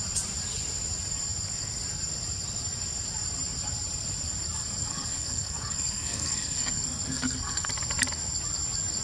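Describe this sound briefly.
Steady, high-pitched drone of a chorus of insects, unbroken throughout.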